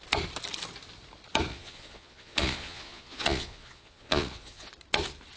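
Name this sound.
chopping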